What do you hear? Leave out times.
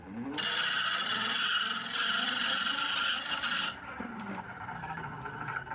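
Clicks, knocks and a brief scrape as the 1920s Keystone Iron City hand-crank grinder is handled.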